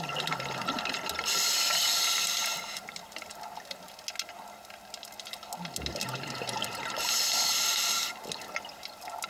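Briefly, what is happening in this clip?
Scuba diver breathing through a regulator underwater: a quieter drawn inhale.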